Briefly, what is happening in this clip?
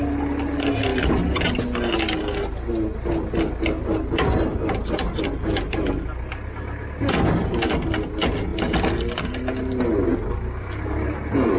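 Hydraulic wood splitter's engine running steadily.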